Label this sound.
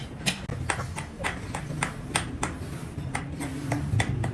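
hammer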